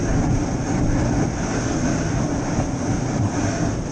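Steady low rumble of wind on the microphone with surf behind it.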